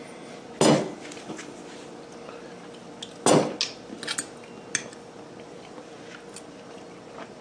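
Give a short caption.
Metal fork clinking on a ceramic plate.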